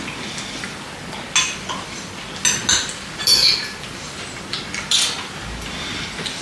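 Cutlery clinking and scraping against a dish while eating: a handful of short, separate clinks and scrapes at irregular intervals.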